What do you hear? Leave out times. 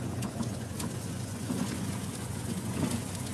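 Single-engine light aircraft's engine and propeller running at low power, heard inside the cabin as a steady low drone, with scattered light clicks and rattles as the plane rolls over the snow-covered runway.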